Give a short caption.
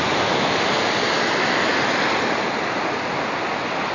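Small surf washing onto a sandy beach.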